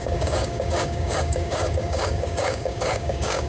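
Drain plug being unscrewed by hand from the bottom of a Pentair fiberglass pool filter tank with worn threads. The threads rasp in a quick series of short scrapes, about four a second.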